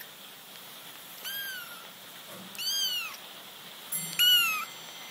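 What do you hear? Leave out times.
Kittens mewing.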